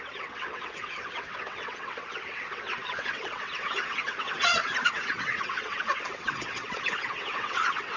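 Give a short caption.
A large flock of about a thousand 30-day-old broiler chickens calling all at once: a dense, steady chorus of many overlapping short cheeps and clucks.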